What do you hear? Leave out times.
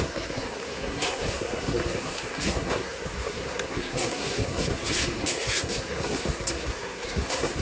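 Low, steady background rumble with a faint constant hum, and a few faint clicks scattered through it.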